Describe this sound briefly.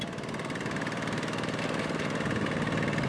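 Two-wheel walking tractor's single-cylinder diesel engine running steadily under load, hauling a loaded trailer through mud and water.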